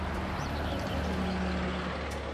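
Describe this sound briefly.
City double-decker bus engine running at a bus stop, a steady low engine drone under street traffic noise.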